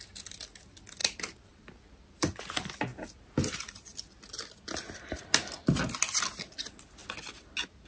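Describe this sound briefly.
Magazine paper being handled for a collage: irregular rustling, tapping and tearing of paper cutouts.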